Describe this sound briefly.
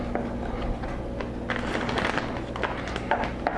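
Clear plastic vacuum-sealer bag crinkling and rustling with many small crackles as smoked oxtails are handled and put into it.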